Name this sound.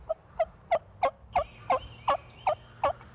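turkey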